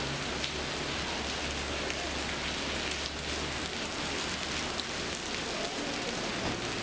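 Steady rain falling on pavement, with a few scattered sharp drip ticks and a low steady hum underneath.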